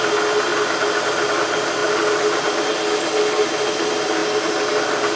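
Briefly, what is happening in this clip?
Vertical milling machine's end mill taking a facing cut across the top of a small Woodruff key: a steady cutting sound over an even hum from the spindle.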